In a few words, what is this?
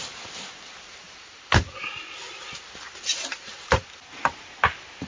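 knocking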